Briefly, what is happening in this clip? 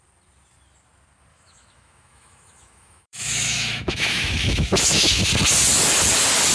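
Compressed air blasting from a blow-out tool on a green air hose, used to blow dust out of a car's interior.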